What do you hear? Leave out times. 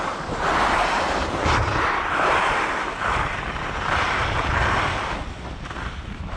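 Skis hissing and scraping across groomed piste snow through a series of turns, the noise swelling and fading with each turn, with wind buffeting the microphone.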